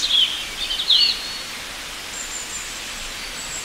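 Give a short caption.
Small birds chirping and twittering faintly, in many short high-pitched calls and quick trills scattered throughout.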